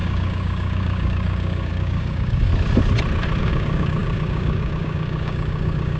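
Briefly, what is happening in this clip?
A Seat Leon 1M FR's engine idling steadily with an even low hum.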